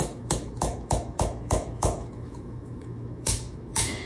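Sharp clicks made by hand at an even pace, about three a second, for about two seconds; after a pause, a few more near the end.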